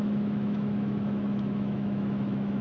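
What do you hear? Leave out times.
Nissan 370Z's 3.7-litre V6 through a Tomei titanium cat-back exhaust, heard from inside the cabin at motorway speed.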